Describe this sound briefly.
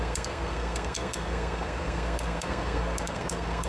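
Light, irregular clicks of a small hex key being turned and re-seated in the screw of a pistol magazine extension as it is hand-tightened. A low steady hum runs underneath.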